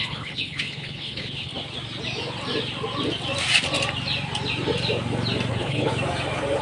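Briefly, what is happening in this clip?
Chickens clucking amid many short, high, falling chirps that repeat all the while, over a low steady hum.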